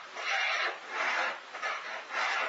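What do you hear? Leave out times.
Hand file rasping across the cutters of a chainsaw chain.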